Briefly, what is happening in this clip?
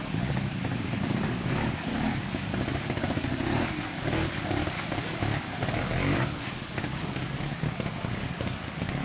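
Vintage pre-1965 trials motorcycle engines working at low revs over rocks, the revs rising and falling in short blips as the riders feed the throttle through the section. Occasional sharp knocks are heard over the engines.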